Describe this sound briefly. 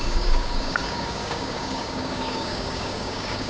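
Cardboard box and paper leaflet being handled.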